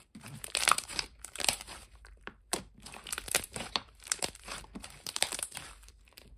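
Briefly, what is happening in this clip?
Hands squishing, folding and stretching thick glitter slime, making irregular wet crackles, clicks and small pops in clusters with short pauses between them.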